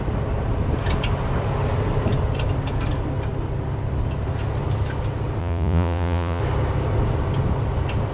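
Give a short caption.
Diesel truck engine idling steadily, with scattered sharp metallic clinks of tow chains being handled at a wheel-lift crossbar.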